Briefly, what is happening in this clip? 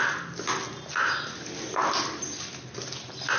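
Hand mixing minced chicken with chopped onion and spices in a stainless-steel bowl: the bowl gives irregular sharp clinks with a short ring as it is knocked during the mixing, about eight or nine of them.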